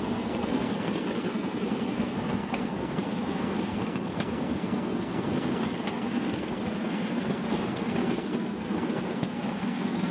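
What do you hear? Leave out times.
Bamboo train (norry) running along the rails, its small engine going steadily.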